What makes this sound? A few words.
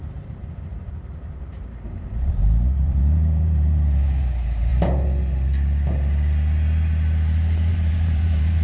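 dump truck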